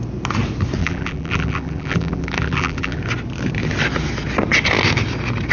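Paper pages of a CD album's photo book being handled and turned: soft rustles and scrapes of paper, with a few louder page flips about four and a half seconds in.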